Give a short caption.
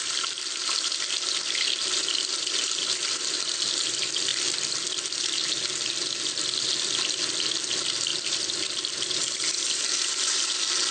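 Milkfish steaks and ginger slices frying in hot oil in a pan: a steady sizzle.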